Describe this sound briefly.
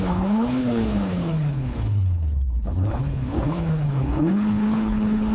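A car engine revving, its pitch repeatedly climbing and falling, with steadier stretches of held engine speed in between.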